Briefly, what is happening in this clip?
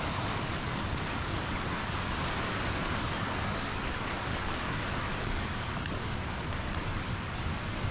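Steady hiss of water, crossed by a scattering of sharp ticks.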